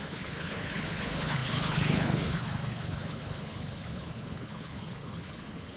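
A motor vehicle passing by, its sound swelling to a peak about two seconds in and then fading away, over a steady background hiss.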